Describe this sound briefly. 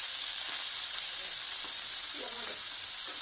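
Ground spices and ginger paste sizzling in hot foaming butter in a non-stick kadai, with a few light stirring clicks.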